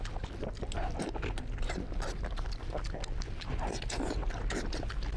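Close-miked wet, sticky squelching and clicking as a large piece of roasted pork belly is squeezed and dipped in chili-oil sauce by plastic-gloved hands, a dense run of irregular clicks.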